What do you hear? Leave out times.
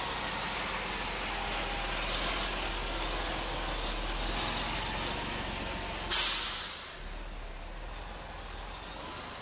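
Mercedes Arocs 8x4 concrete mixer truck's diesel engine running steadily.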